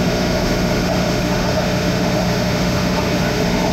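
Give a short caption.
Steady electrical hum of aquarium equipment such as a pump or filter, made up of several low tones with faint scattered ticks.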